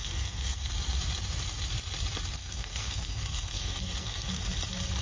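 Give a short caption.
A piece of meat sizzling in a nonstick frying pan on a portable butane gas stove: a steady hiss dotted with many small pops, over a low rumble.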